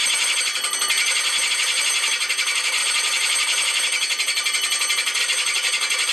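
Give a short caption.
A 3 3/8-inch hole saw in a drill press cutting quarter-inch cast iron plate at slow speed.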